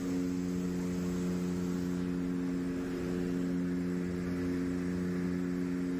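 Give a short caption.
Twin Otter's turboprop engines and propellers droning steadily, heard from inside the cockpit on final approach.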